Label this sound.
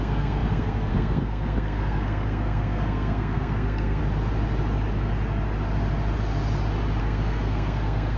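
jet airliner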